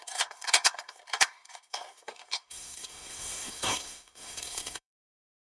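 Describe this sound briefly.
Clinks and clatter of stainless-steel benches being handled and fitted.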